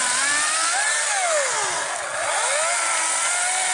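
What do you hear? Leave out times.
Ryobi 14-inch 40-volt brushless battery chainsaw cutting through a spruce log. Its motor whine sags in pitch as the chain bites and picks back up again and again.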